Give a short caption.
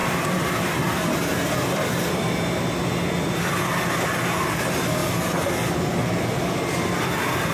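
Haas VF-2SS CNC vertical machining center running.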